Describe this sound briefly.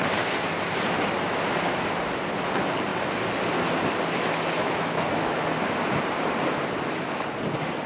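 Surf and waves washing at the inlet, with wind buffeting the microphone and the faint steady low hum of boat engines underneath.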